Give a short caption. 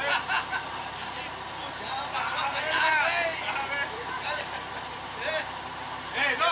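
Jeep Wrangler Rubicon's engine running steadily at idle, with scattered distant shouts and chatter of people standing around it.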